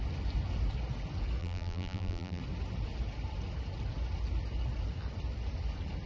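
Steady low rumble and rushing water from a vehicle moving through deep floodwater.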